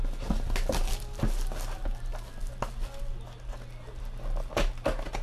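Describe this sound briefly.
Clear plastic shrink wrap being torn and crumpled off a sealed trading-card box, with irregular crackling and rustling throughout.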